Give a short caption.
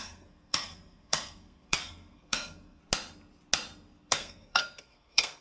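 Hand hammer striking a round steel punch held in a hot steel blank on an anvil.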